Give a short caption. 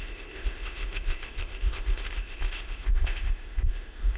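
Snowboard-boot footsteps crunching and scraping on packed snow, mixed with low thumps and rubbing from the body-worn camera as it is carried.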